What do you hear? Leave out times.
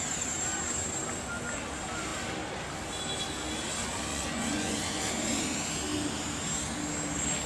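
Radio-controlled model helicopter in flight, its rotor and motor giving a high whine that rises and falls in pitch as it moves about.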